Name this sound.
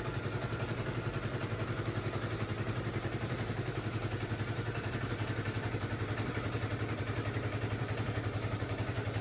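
motorcycle engine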